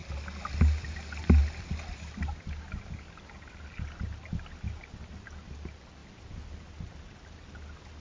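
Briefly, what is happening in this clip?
Small waves lapping and slapping against a kayak's hull as it sails slowly, with wind rumbling on the microphone.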